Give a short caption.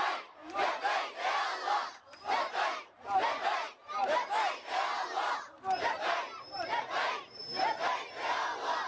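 A large crowd of men and boys chanting slogans in unison.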